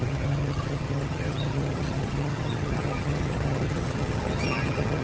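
Outdoor seaside ambience: a steady low rumble with a few short, high bird chirps scattered through it, and a louder bird call about four and a half seconds in.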